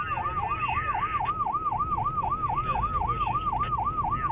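Emergency vehicle siren in fast yelp mode: a rapid up-and-down wail about four times a second, over the low rumble of a car driving.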